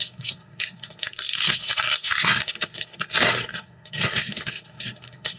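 Wrapper of a baseball card pack being torn open and crinkled by hand: a run of sharp crackling rustles, densest in the middle and loudest about three and a half seconds in.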